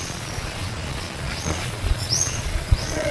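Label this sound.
bird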